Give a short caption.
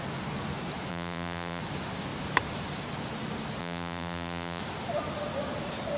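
Evening insect chorus, a steady high-pitched chirring.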